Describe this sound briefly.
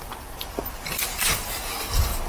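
Joker Nessmuk bushcraft knife whittling a point on a wooden stick.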